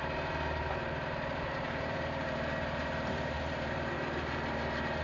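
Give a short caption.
Kioti compact tractor's diesel engine running steadily, heard close from the operator's seat, as it pulls a landscape rake through soil and brush.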